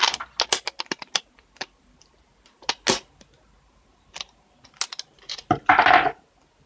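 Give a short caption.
Thin plastic tape film being handled close up: polyimide (Kapton) tape peeled from its roll and crinkled between the fingers, giving scattered crackles, clicks and short tearing sounds.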